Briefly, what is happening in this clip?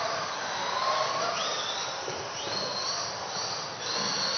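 Several 2WD RC cars racing, their electric motors whining, with the pitch rising and falling as the cars speed up and slow down through the corners. A few low thumps come in between.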